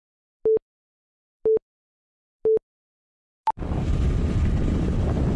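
Countdown-leader beeps: three short identical tones one second apart over silence, then a brief higher blip. Just under three and a half seconds in, loud wind buffeting the microphone cuts in.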